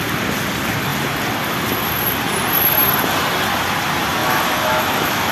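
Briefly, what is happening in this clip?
Steady street noise in the rain.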